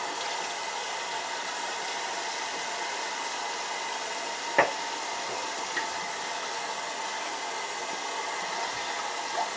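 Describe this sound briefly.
Bathroom sink tap running steadily.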